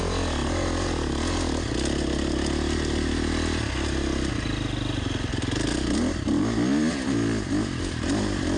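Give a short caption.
Dirt bike engine running under load on a rocky trail climb, its revs rising and falling as the throttle is worked, with scattered knocks and clatter from the bike over rocks.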